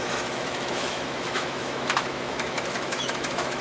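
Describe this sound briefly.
Scattered clicks of typing on a computer keyboard, some in quick runs, over a steady electrical hum of office equipment.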